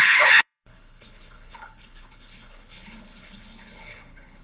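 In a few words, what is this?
laughter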